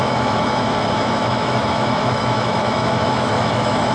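Steady room noise: a low, even hum with hiss and no distinct events.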